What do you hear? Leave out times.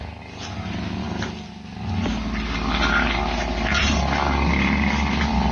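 Two-stroke backpack brush cutter running at a distance.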